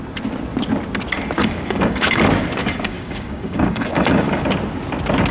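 Foil fencing footwork on a piste: short knocks and scuffs of feet stepping and sliding, with clicks of blades meeting. The two hardest knocks come about two and four seconds in.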